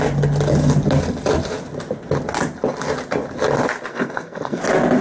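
Paper and cardboard packaging handled and pulled open by hand, crinkling and rustling with irregular sharp crackles.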